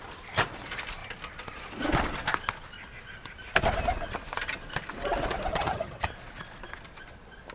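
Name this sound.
pigeon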